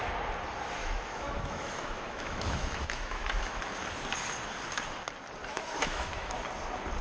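Hockey skates scraping and carving on the ice, with several sharp clacks of sticks and puck in the second half, over a rumble of wind on the microphone of a skater's moving camera.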